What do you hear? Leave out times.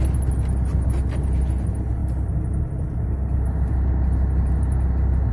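Semi-truck driving on a snow-covered road, heard from inside the cab.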